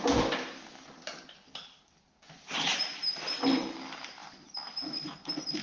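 Motorcycle tyre rubber creaking and squeaking under the steel shoe of a homemade lever-type bead breaker as it is stepped on to push the bead off the rim, with the loudest squeaks shortly after the start and again a little under three and a half seconds in, and a brief lull about one and a half seconds in.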